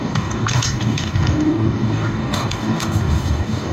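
A few light, sharp clicks and taps of small objects being handled on a workbench: a quick cluster about a second in, then two or three more about three seconds in.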